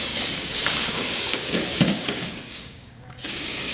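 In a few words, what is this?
RC toy car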